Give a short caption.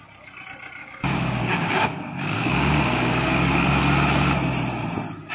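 Mahindra Arjun tractor's diesel engine working hard under a heavy load, its pitch rising and falling as it revs up and down.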